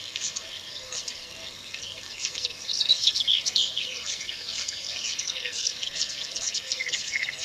morning bird chorus, Mooste
late spring bird chorus